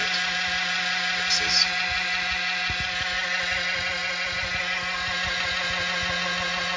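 Power supply cooling fan of a Vector 3 3D printer running with a loud, wavering whine over a steady low hum, the noise it makes when cold. The owner suspects a dry fan bearing.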